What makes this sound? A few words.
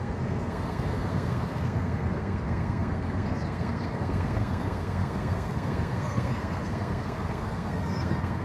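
rushing noise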